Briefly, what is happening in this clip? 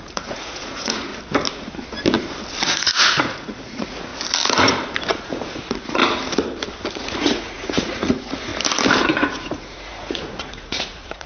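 Pincers working nails out of a cowboy boot's heel and the worn leather outsole being pried and torn away from the welt.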